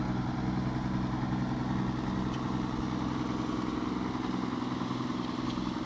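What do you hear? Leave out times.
Schlüter Super 1500 TVL tractor's diesel engine running, its speed shifting a few times.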